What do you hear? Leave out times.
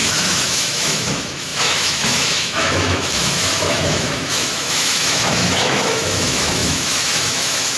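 Irregular bursts of rustling and sliding as curtains are hung on a metal curtain rod, with plastic packaging being handled.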